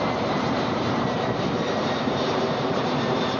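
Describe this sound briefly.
Airliner's jet engines running, a loud steady rush with faint whining tones that slowly fall in pitch.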